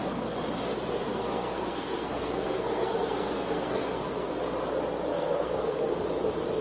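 Double-stack intermodal freight train running by with its diesel locomotive, a steady rumble of wheels on rail that holds even throughout.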